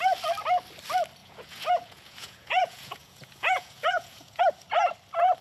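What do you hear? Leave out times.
Beagles baying on a rabbit's trail.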